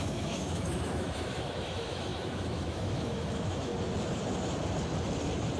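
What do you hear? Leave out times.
Autorack freight cars rolling past at close range: a loud, steady rumble and clatter of steel wheels on the rails.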